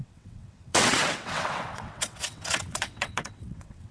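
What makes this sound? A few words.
rifle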